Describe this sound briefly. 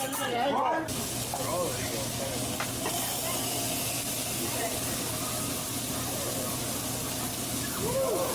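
Food sizzling on a hot teppanyaki griddle.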